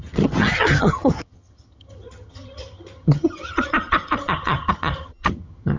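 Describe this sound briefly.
Domestic cats yowling and growling at being kissed.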